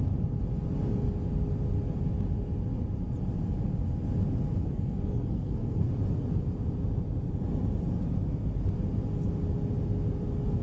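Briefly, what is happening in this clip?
Airbus A319-131 airliner cabin noise in descent, heard from a window seat by the wing: a steady low rumble of airflow and its IAE V2500 turbofan engines, with a steady droning tone over it.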